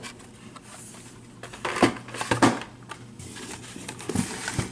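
Carded Hot Wheels cars in plastic blister packs being handled and slid out of a cardboard shipping case: plastic crinkling and card scraping on cardboard in a few short rustles, the loudest about two seconds in.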